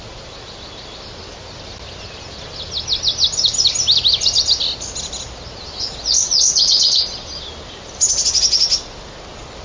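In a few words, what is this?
bird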